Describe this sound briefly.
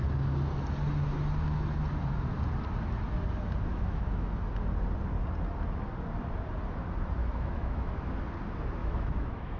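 City street traffic: a steady wash of passing cars.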